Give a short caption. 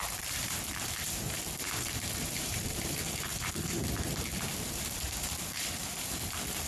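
Heavy rain falling steadily, with many single drops ticking sharply close to the microphone.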